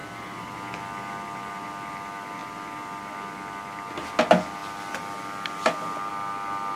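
Bachmann OO gauge Class 37 model locomotive's electric motor whining steadily as it crawls at low speed, slightly louder from about half a second in, with a few sharp clicks near the middle. The crawl is still a bit juddery after running in.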